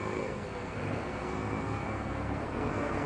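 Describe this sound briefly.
Road traffic.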